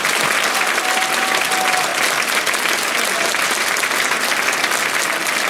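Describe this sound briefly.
Theatre audience applauding steadily, beginning just as the orchestra's final chord cuts off.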